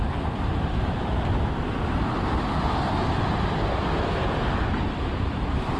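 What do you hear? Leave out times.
Gulf surf breaking and foaming water washing in around the shins, with wind rumbling on the microphone.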